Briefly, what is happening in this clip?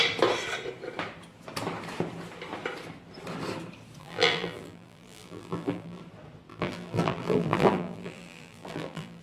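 Handling noises on a workbench: irregular clinks, knocks and rubbing as a circuit board and soldering tools are picked up, turned over and set down.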